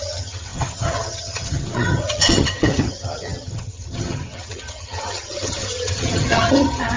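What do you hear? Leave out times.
Oil sizzling on a hot electric grill pan, with irregular clicks and knocks as a plastic slotted spatula scrapes the ridged grill plate, lifting out pieces of fried chicken.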